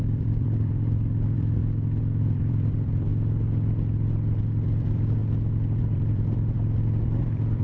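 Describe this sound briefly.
2004 Harley-Davidson Dyna Wide Glide's Twin Cam 88 V-twin running steadily at highway cruising speed, a constant low drone, with wind and road noise rushing past.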